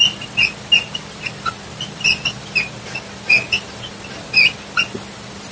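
Whiteboard marker squeaking faintly on the board in a string of short, irregular squeaks as words are written.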